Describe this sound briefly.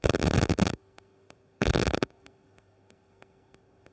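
Several loud bursts of scraping and rubbing as the probe carriage of a waveguide slotted line is slid by hand along the microwave test bench. A steady electrical hum from the bench equipment runs underneath.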